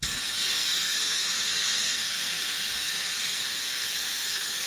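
Air hissing steadily out of a Toyota LandCruiser 200 Series tyre as it is let down toward about 18–20 PSI for driving on sand. The hiss starts suddenly just after the beginning and holds at an even level.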